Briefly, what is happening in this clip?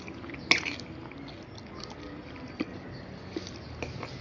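A cat chewing and biting noodles and cabbage off a tabletop: faint, irregular chewing with scattered short clicks.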